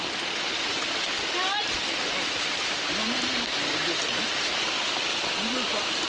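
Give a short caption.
A small woodland stream running over rocks, a steady rush of water.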